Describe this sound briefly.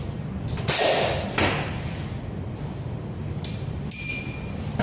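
Irregular sharp metallic clanks and knocks, about six of them, some ringing briefly. They come from hand tools and parts striking a dismantled Toyota 2TR engine hanging from a chain hoist.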